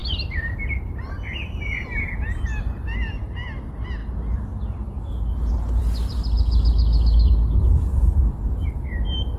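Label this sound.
bird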